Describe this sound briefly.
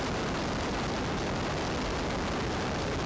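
Motorboat running at planing speed: a loud, steady rush of engine and water noise, with wind buffeting the microphone.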